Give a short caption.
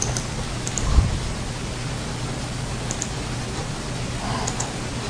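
A few faint, scattered clicks of a computer mouse and keyboard over near-silent room tone.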